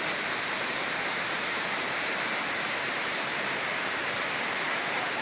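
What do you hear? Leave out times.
Tirathgarh Falls, a tall waterfall cascading over stepped rock into its pool, giving a steady, unbroken rush of falling water.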